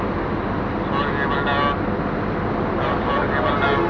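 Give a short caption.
Steady road traffic noise, with people talking over it at intervals.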